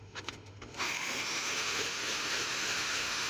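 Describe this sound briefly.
A few light knocks.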